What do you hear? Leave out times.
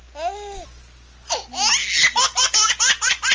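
People laughing: a couple of short vocal sounds.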